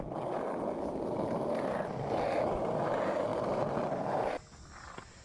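Skateboard wheels rolling over rough, cracked asphalt, a steady rumble that stops abruptly about four and a half seconds in as the ride ends.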